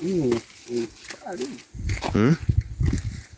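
A person's voice: short bits of quiet speech, then a louder rising vocal sound about halfway through.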